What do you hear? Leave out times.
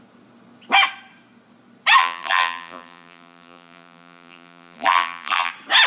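A corgi barking sharply up at a cat, in short bursts of one to three barks, about six bursts spread through the stretch.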